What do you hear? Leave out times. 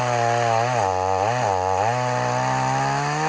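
Built Hard two-stroke gas chainsaw cutting a log at high revs, its pitch dipping and recovering again and again as the chain bogs in the wood.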